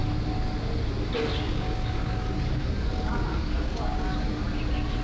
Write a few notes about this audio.
In the square, in front of the temple, Hot weather, Traffic Sound, Birdsong sound, Small village